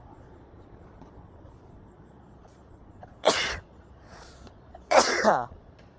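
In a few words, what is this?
sneeze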